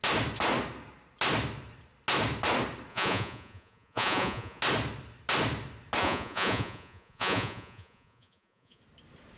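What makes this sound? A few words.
pistol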